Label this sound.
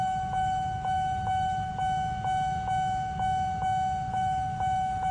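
crossing alarm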